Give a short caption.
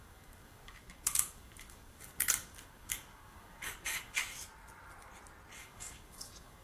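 Shells of boiled crab legs and shrimp cracking and snapping as they are broken and peeled by hand, with eating in between.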